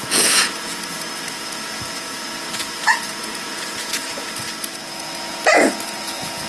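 Pembroke Welsh Corgi puppies: two short, breathy huffs about five seconds apart, the second the louder, with a brief faint squeak between them.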